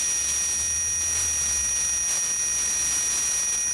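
Meiruby rechargeable plasma arc lighter held on, its electric arc giving a steady high-pitched whine over an even hiss.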